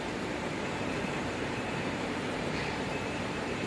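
Steady background noise, an even rush and rumble with no distinct events in it.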